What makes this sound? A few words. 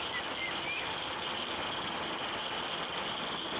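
bird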